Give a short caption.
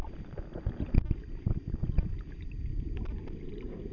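Underwater sound of a hot-spring pool picked up by a submerged waterproof camera: a muffled low rumble of moving water with gurgling and scattered knocks.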